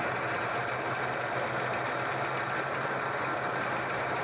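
A 1977 Lincoln Continental's V8 idling steadily, freshly revived after sitting close to 40 years. It has a little lifter noise, which the crew puts down to oil not yet getting everywhere.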